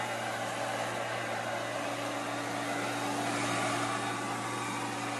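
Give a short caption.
Vintage Hoover Concept upright vacuum cleaner running with a steady hum.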